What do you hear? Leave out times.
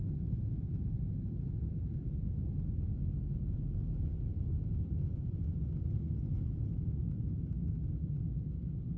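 Steady low rumble of an airliner heard from inside its cabin during takeoff: engine and airflow noise, with no change in pitch or loudness.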